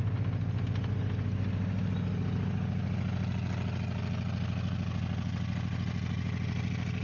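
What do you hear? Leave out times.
Engine of an M4 Sherman tank running steadily at low revs.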